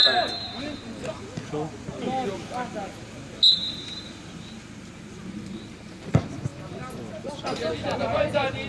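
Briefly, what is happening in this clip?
Shouts from players and sideline on a football pitch, with a few sharp thuds of the ball being kicked.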